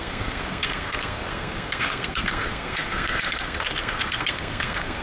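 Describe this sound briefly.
Computer keyboard being typed on.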